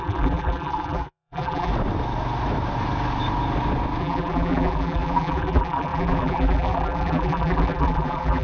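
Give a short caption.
Motorcycle under way at road speed: steady engine, road and wind noise, with a constant whine.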